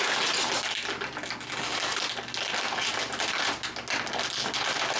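A sweet potato chip bag crinkling and crackling as hands tug and pull at its sealed top, trying to tear it open.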